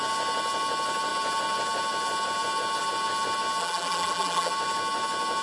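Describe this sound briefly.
Allen-Bradley variable frequency drive whining with several steady high tones as it runs the lathe motor, over the running noise of an 80 mm indexable face mill cutting hard scrap steel.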